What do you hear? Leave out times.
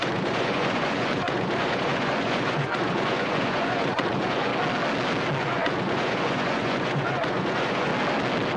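Battle din on an old film soundtrack.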